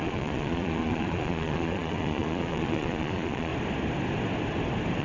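Steady rush of flowing river current, an even noise with no distinct events.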